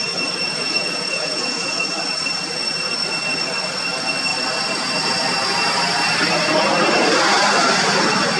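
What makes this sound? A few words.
ambient noise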